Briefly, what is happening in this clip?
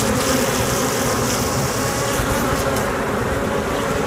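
Steady buzzing hum of a honey bee colony around an opened hive, with the bees covering the brood frames as they are lifted and handled.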